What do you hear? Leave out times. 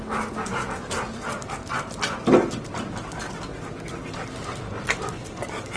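A dog panting.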